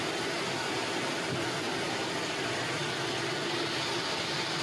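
Jacuzzi tub running: a steady rushing noise of its pump and water jets, with a faint knock about one and a half seconds in.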